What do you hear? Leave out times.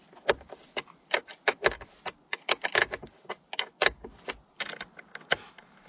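Metal clicks and clinks from a hand tool and battery cable clamps as the cables are refitted and tightened on the terminals of a new truck battery. The clicks are irregular, some coming in quick runs.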